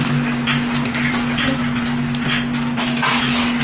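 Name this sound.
rooster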